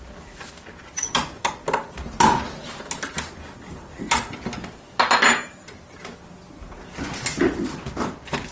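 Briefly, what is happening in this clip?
Steel parts of a Remington Model 740 Woodsmaster's action clicking and clinking as the recoil-spring rod assembly and action bar are worked by hand to seat them. The clicks are light and irregular, with a few sharper ones scattered through.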